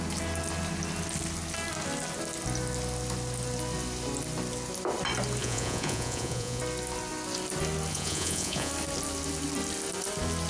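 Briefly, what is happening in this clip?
Egg-and-cauliflower pakoras deep-frying in hot refined oil in a kadai, with a steady sizzle.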